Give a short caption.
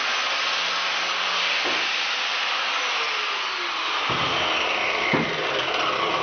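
Electric angle grinder running and cutting sheet stainless steel, starting suddenly.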